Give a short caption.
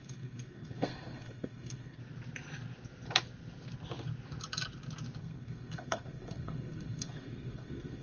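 Scattered light clicks and metallic taps of bolts and a hand tool as the new thermostat housing is bolted onto the engine, over a low steady hum.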